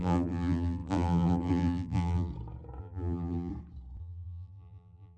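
A lion's roar: a run of loud roaring pulses that then fades away over the last two seconds.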